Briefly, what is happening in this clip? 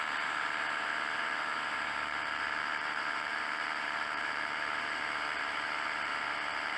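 Paramotor engine and propeller running steadily in flight.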